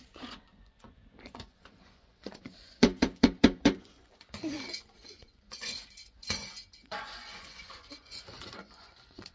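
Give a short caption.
Metal ladle knocking against a metal pot of cooked rice.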